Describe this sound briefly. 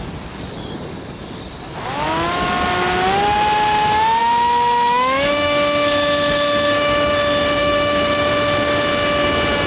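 Multiplex EasyStar model plane's electric motor and propeller, heard from on board.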